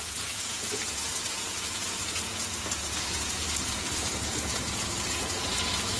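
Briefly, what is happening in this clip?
Whole pohala fish in mustard masala paste sizzling steadily in oil in a frying pan. A steel spatula now and then scrapes the pan as it turns the fish.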